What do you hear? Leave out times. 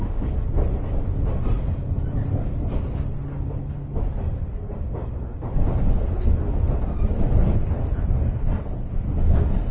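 Running sound heard inside a JR West 103 series electric train, recorded in driving trailer car KuHa 103-200: a steady low rumble of wheels on the rails.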